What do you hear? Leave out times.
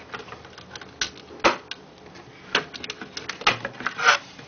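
Plastic LEGO bricks clicking and clattering as they are handled and fitted together: a run of irregular sharp clicks and light knocks.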